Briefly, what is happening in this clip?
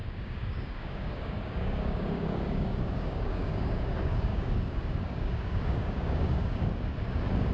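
Steady rush of wind buffeting the microphone over the road and tyre noise of a moving car.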